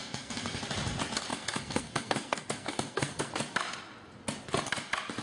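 Paintball markers firing rapid volleys of shots, a fast run of sharp cracks lasting about four seconds, a short pause, then another rapid volley.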